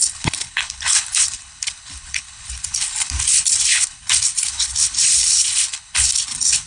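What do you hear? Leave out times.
A sheet of origami colour paper being handled by hand, opened out, pressed and creased: faint, irregular rustling and scraping.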